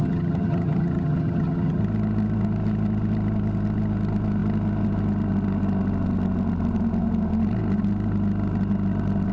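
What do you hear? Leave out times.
Yamaha XT 600's single-cylinder four-stroke engine running under way at a steady speed, heard from the bike itself.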